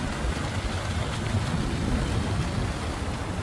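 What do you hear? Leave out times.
Small moorland stream rushing and splashing over a little fall, a steady hiss of water with low wind rumble on the microphone.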